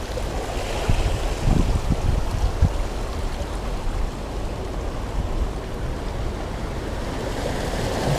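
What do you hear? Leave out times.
Small waves washing against shoreline rocks, with wind rumbling on the microphone.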